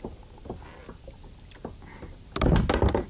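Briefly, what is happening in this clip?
Hooked flathead thrashing at the surface beside a plastic kayak: irregular splashes and thunks.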